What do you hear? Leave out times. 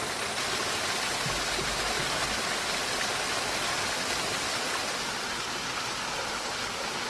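A small woodland stream spilling over a low cascade.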